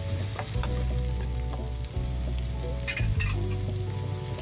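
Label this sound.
frying garlic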